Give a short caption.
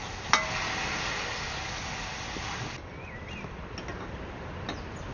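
Food sizzling in a wok, with two sharp metallic taps of a utensil against the pan.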